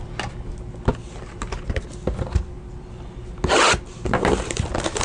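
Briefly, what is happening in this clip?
Foil trading-card pack wrappers of 2017 Panini XR Football crinkling and tearing as they are opened by hand, mixed with plastic card sleeves rustling.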